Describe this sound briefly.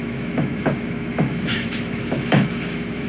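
Steady low electrical hum in a small room, broken by scattered light taps and knocks of a pen and hands on a laminated learning chart and table.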